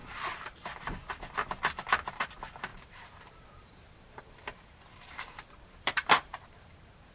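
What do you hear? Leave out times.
Banana heart being peeled by hand.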